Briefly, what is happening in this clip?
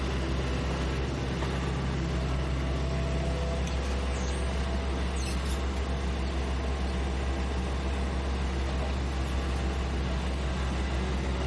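Kobelco hydraulic excavator's diesel engine running steadily while it digs, its note shifting a few times as the hydraulics take load, with a few brief knocks.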